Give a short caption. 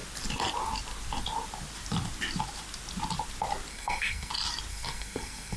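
Alaskan Malamute gnawing a big turkey bone: faint, irregular cracks and clicks of teeth on bone, coming in clusters.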